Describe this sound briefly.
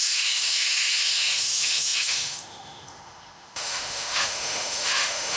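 Garden hose sweeper nozzle spraying water against a brick wall.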